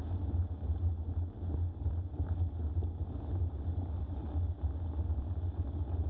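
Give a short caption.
Steady low rumble and hiss of a slow ride across snow, with wind buffeting the camera's microphone.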